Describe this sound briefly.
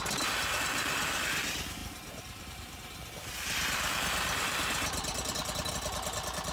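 Pressure washer's gas engine running just after starting, driving the pump dry.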